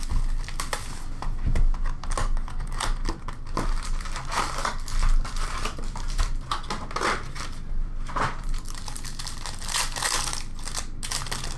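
Trading-card pack wrappers from a Panini Phoenix H2 football box crinkling and tearing as the box is opened and the packs are ripped open, in quick irregular crackles that die away shortly before the end.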